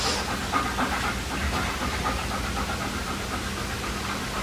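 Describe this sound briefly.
A dog panting steadily at close range, with a low steady hum underneath.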